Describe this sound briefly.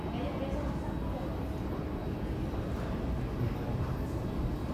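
A steady low rumble of background noise with faint voices here and there.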